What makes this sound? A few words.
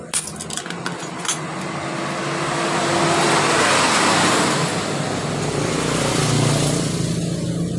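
vehicle engine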